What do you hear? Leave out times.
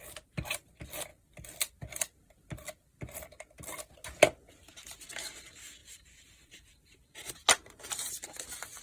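Paper and cardstock pieces being slid, shuffled and pressed down on a desk, with scattered taps.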